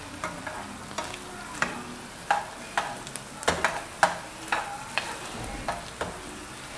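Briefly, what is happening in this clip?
Ground meat sizzling in a frying pan while being stirred, the utensil scraping and knocking against the pan again and again. Later a stainless steel pot lid clatters as it is lifted and set back on the pot.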